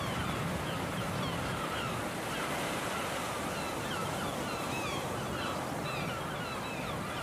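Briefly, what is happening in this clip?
A flock of birds calling, many short overlapping calls, over a steady rushing background noise.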